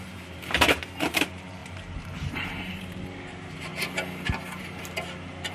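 Handling noises: a few sharp clicks and scrapes, the loudest about half a second in, as a radiator bracket is held and shifted against the car's sheet-metal radiator support, over a steady low hum.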